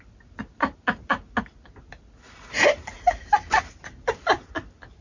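People laughing in runs of short, quick pulses, with one louder burst of laughter near the middle.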